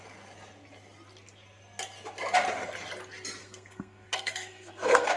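Spatula stirring thick mutton curry in a pressure cooker: wet, liquid stirring noise with scrapes and clinks against the pot, in two bouts after a quiet first two seconds.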